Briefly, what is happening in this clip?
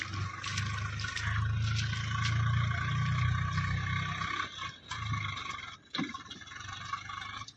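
Swaraj tractor's diesel engine running as the tractor drives up and over paddy-field embankments.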